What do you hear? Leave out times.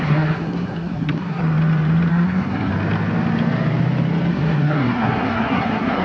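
Range Rover engine running while the vehicle drives, heard from inside the cabin, its pitch shifting up and down with changes in engine speed.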